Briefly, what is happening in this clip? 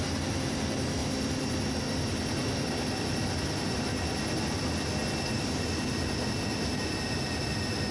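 Bus engine running steadily with road noise, heard from inside the front cabin while the bus drives at speed; a constant whine sits over the drone.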